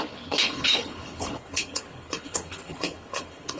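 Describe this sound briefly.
Thick masala gravy cooking in a non-stick pot while it is stirred with a wooden spatula.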